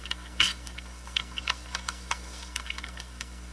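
Light, irregular clicks and taps of a small flat metal hand tool against the control hardware of a Telecaster pickguard as the pots and knobs are being removed, the sharpest click about two-thirds of a second in.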